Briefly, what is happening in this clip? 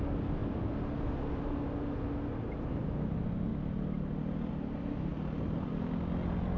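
Motorbike engine running under way, its note falling and rising a few times as speed changes, over steady wind and road rush.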